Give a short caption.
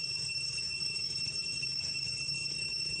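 Steady, high-pitched drone of insects, cicadas in the trees, holding two unbroken whines without a pause.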